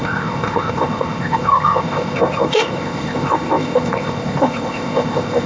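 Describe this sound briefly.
A flock of 11-week-old chickens clucking in short, scattered calls.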